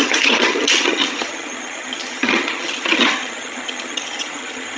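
Clicks and clatter of steel bowls and plates being handled on the table while rice is mixed by hand. A cluster of clicks fills the first second and a half, followed by two short bursts about 2.3 and 3 seconds in.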